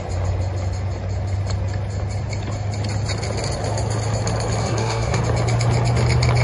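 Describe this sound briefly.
Large-scale model train running on outdoor track: a steady low motor and gear hum with rapid fine clicking of the wheels on the rails, getting louder as the locomotive approaches and passes.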